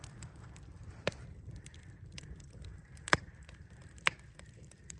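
Wood fire crackling in a steel fire pit, with a few sharp pops, the loudest about three seconds in, over a low rumble.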